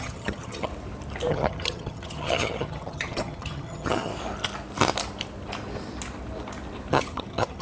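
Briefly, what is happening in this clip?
Close-up eating sounds: chewing and biting with irregular crunches and small wet clicks, from people eating panta bhat, water-soaked rice, by hand with fried sides.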